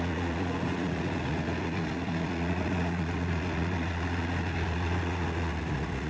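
Sonalika DI-50 RX tractor's diesel engine running steadily while it pulls a rotary tiller through wet puddled mud.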